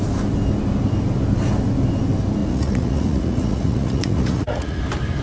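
Steady low hum of a laser hair removal machine's cooling fans running, with a few faint ticks and a brief break near the end.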